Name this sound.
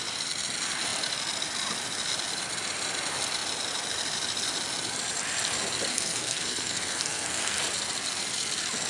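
garden hose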